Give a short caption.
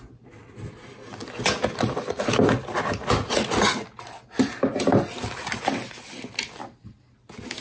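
Cardboard packaging and plastic bags being handled during an unboxing: irregular rustling and crinkling with light knocks and scrapes of cardboard.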